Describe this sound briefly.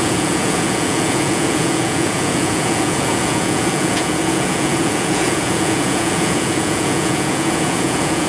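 Steady cabin noise of a Boeing 747-400 on landing approach: jet engines and rushing air heard from a window seat over the wing, a constant low drone with a faint high whine above it.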